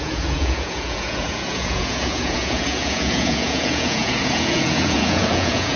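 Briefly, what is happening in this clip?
1929 Lionel standard gauge coal train running on tinplate track: a steady whirring of its electric motor and gears with wheels clattering on the rails.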